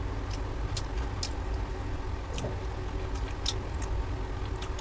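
Eating by hand from a steel plate: scattered soft clicks of chewing, lip smacking and fingers on the plate, at irregular intervals over a steady low hum.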